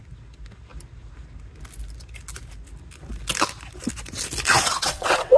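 Blue plastic protective film being peeled off a stainless-steel nail-stamping plate: a crackling, tearing noise. It starts faintly about one and a half seconds in, is loudest over the next few seconds, then stops.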